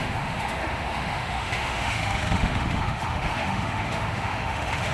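A siren yelping in quick repeated rising sweeps, several a second, over loud street noise and a low rumble.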